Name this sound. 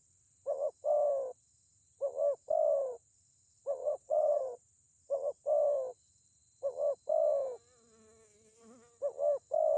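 dove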